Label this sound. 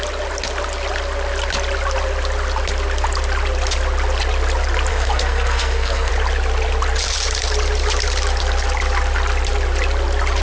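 film score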